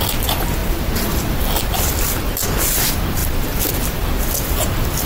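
Scissors snipping through tulle netting: a scattering of faint, crisp snips, the loudest about two and a half seconds in.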